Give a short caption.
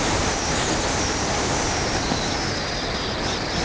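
Onboard a radio-controlled model airplane: the motor and propeller run with a steady hum over rushing air.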